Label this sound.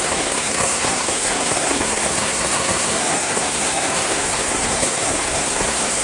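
rain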